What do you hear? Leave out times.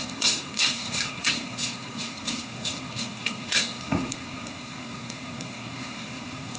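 Metal ladle clinking and scraping against a kadai while urad dal, mustard seeds and cumin are stirred in hot oil for a tempering.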